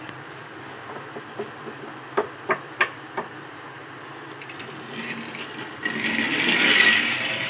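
Light clicks and taps of a toy car and figurine being handled on a wooden shelf, then a whirring rasp that swells over about three seconds, loudest near the end.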